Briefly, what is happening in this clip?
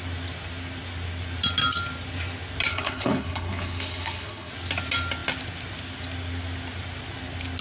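Metal slotted ladle clinking against an aluminium saucepan and a glass blender jar as boiled potatoes are scooped out, drained and dropped in: scattered sharp clinks with short ringing.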